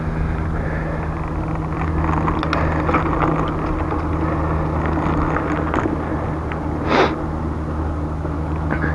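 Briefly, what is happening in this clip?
Bicycle riding along a paved trail: a steady low hum of tyres rolling on asphalt, with a few clicks and rattles from the bike.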